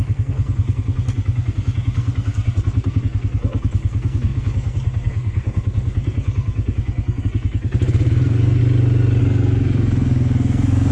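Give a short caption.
Motorbike engine running steadily.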